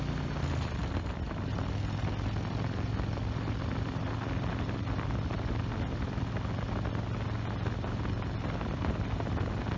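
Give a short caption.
Harley-Davidson V-twin motorcycle engine running at cruising speed, heard from the saddle with wind rushing over the microphone.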